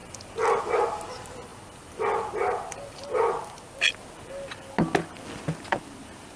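A dog barking, three times in short bursts of one or two barks. About four and a half seconds in come a few sharp clinks, louder than the barking.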